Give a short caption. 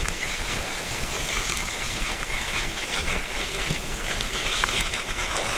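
Water sloshing and lapping against a plastic sit-on-top kayak's hull as it moves on the river, with scattered knocks and a couple of short flurries of splashing.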